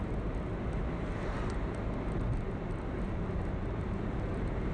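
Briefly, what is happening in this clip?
A car driving steadily, heard from inside: low engine and tyre noise on the road.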